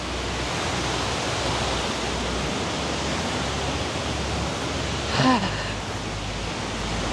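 Steady rushing of a waterfall, an even wash of falling water. A brief voice sound is heard about five and a half seconds in.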